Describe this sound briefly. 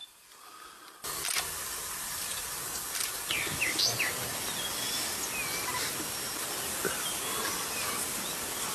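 Outdoor bush ambience: birds chirping now and then over a steady background hiss.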